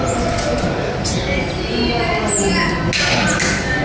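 Indistinct voices in the background over a low, steady rumble of outdoor ambience, with a short burst of hissing noise about three seconds in.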